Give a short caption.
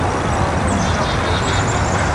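Low, steady hum of a vehicle's engine heard from inside, shifting in pitch a couple of times. A few short, high bird chirps sound over it.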